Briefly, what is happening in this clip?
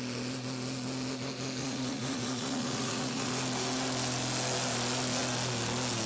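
Super Sport class diesel pulling tractor running at full throttle under load as it drags the sled.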